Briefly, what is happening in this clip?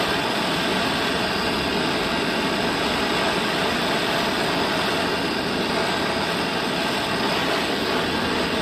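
Handheld gas torch burning with a steady hiss, its blue flame heating the aluminium alloy wheel's rim at the dent.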